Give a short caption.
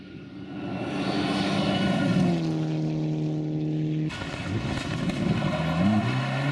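Mitsubishi Lancer Evolution rally car's turbocharged four-cylinder engine at full throttle on a gravel stage. It builds to a steady high note.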